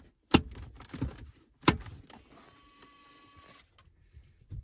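Plastic dash trim clips snapping into place as a trim piece is pressed back onto the center stack: two sharp snaps about a second and a half apart, with a softer click between them. A steady whirring hum follows for about a second and a half.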